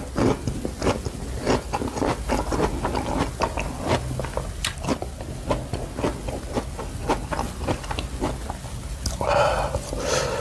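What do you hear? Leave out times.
Close-up crunching and chewing of a crisp, juicy water apple (jambu air), with many short wet clicks and crunches.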